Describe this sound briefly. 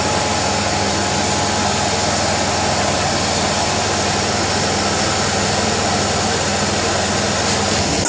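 A steady kitchen hiss.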